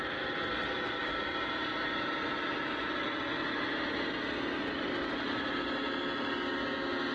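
O-scale model freight train running: MTH Premier spine cars rolling steadily over the track with a constant rumble and hum, growing a little louder toward the end.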